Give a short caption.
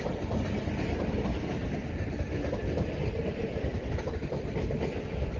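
A train passing on the tracks, with many short wheel clicks.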